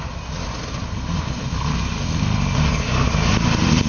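Rally car on a gravel stage approaching at full speed, its engine running hard and growing steadily louder as it closes in, with sharp cracks near the end as it slides past on the loose surface.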